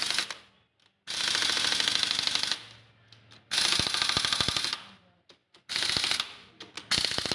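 Impact wrench, set to low power, hammering the head cover nuts of a scooter engine tight: five short bursts of rapid rattling with short pauses between.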